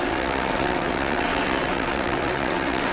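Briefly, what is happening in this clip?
JR East KiHa E120 diesel railcar standing with its diesel engine idling: a steady hum with a deep rumble underneath.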